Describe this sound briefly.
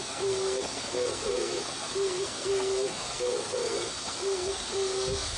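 A bird cooing.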